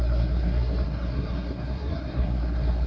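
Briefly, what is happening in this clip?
A tuning fork, struck and held against the bone behind the ear for a Rinne test, ringing as one faint steady tone over a low room hum.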